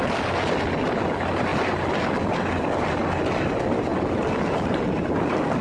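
Steady wind buffeting the microphone over a constant low engine hum, as from riding in a moving motorboat.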